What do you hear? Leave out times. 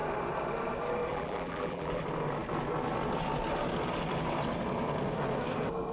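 Electric motor and gearbox of a Vanquish VS4-10 scale RC crawler whining steadily as it crawls slowly over dirt and rock.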